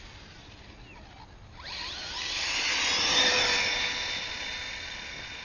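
Arrma Typhon RC buggy on a flat-out speed run: the whine of its brushless electric motor with tyre noise fades into the distance, then rises in pitch and loudness as the buggy races back, peaking about three and a half seconds in before fading again.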